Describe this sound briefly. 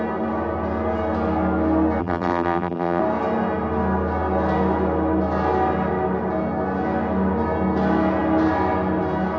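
Full peal of the cathedral's seven bells, tuned to a minor motif on E-flat, ringing together. Overlapping strikes come thick and fast over the deep, sustained hum of the great Salvator bell.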